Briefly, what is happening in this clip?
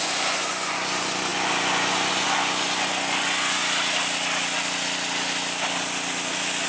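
A 3,100 PSI pressure washer running steadily: the constant hum of its motor and pump under the hiss of the high-pressure jet spraying the car's paint, windows and rocker panel. The spray hiss rises and falls a little as the wand is swept along the body.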